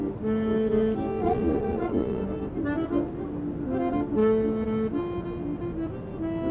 A lousy accordion player disturbing the beautiful view of hills surrounding Ronda. Birds, tourists and women playing with their children. Recorded with Zoom H2n.